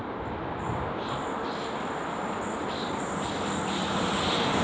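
SNCF BB 26000-series electric locomotive running light and approaching from a distance: a faint rush of wheels on rail that grows steadily louder, with a high-pitched hiss from the rails that comes and goes.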